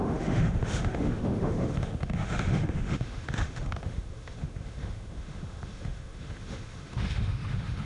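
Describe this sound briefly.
Strong wind buffeting the microphone of a camera on a kayak at sea, a heavy rumble that swells in gusts, with choppy water splashing against the hull.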